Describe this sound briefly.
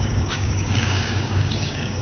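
Insects chirring steadily at a high pitch in the outdoor background.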